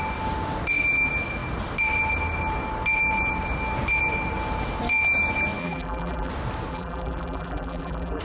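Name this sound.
applause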